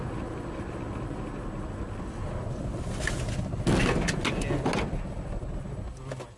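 Steady car road and engine noise, broken about four seconds in by a loud bang and a few sharp knocks, typical of a vehicle collision. The noise falls away near the end.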